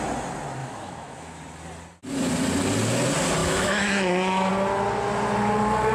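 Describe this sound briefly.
Supercar engines accelerating hard in three spliced clips. First a Lamborghini Aventador's V12 note dies away.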